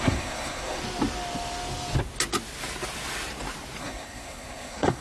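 Raindrops tapping irregularly on the windshield and roof of a stationary car, heard from inside the cabin, with sharper knocks about two and a half seconds in and near the end. A faint steady tone runs through the first two seconds.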